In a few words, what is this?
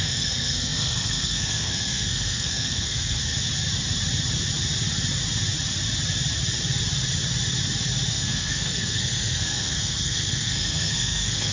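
insects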